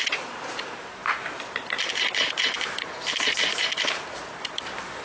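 Four bursts of rapid scratchy clicking, each about a second long, as a Welsh Terrier puppy scrabbles after and tugs at a furry toy dragged on a string across paving stones.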